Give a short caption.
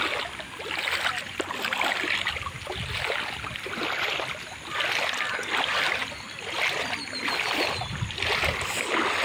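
Legs wading through shallow muddy floodwater.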